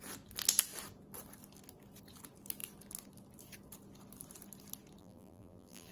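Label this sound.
slime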